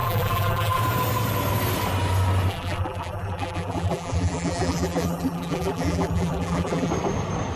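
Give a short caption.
EMD WDP-4D diesel locomotive's two-stroke engine droning as it hauls a passenger train in.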